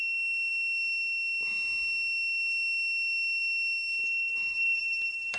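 Continuous high-pitched beep from a Fluke 324 clamp meter's continuity beeper, held on while its probes sit across the ECM blower motor's winding leads at about 5 ohms. The steady tone shows the winding circuit is continuous.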